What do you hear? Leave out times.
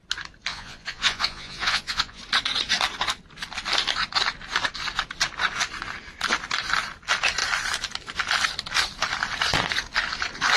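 Crinkly plastic-foil lollipop wrapper crackling and tearing as it is peeled off by hand.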